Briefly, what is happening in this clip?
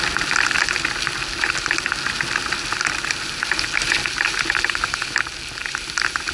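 Skis sliding through snow, a steady crackling hiss with many small clicks, heard through a pole-held action camera.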